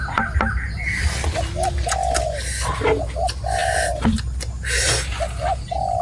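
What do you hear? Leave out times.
Doves cooing over and over in short low notes, with other birds chirping, and a few sharp knocks.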